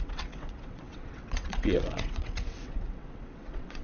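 Typing on a computer keyboard: a run of irregular key clicks as a short line of code is entered.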